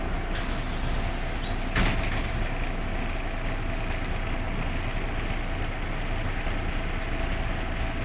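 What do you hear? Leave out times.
Ikarus 260 city bus's diesel engine and road noise heard from inside the passenger cabin: a steady loud rumble with a few rattles and clicks.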